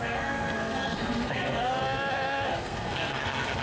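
Sheep in a flock bleating, several long calls overlapping one another.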